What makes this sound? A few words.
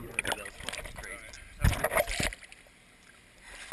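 bubbles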